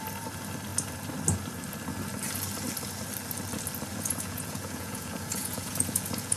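Chana dal pakoras just dropped into medium-hot oil, sizzling in a steady hiss with scattered small pops and crackles.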